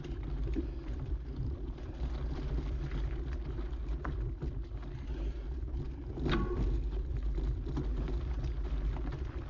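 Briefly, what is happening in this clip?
Steady low rumble of wind buffeting the microphone and mountain bike tyres rolling over a dirt trail during a ride, with scattered clicks and rattles from the bike.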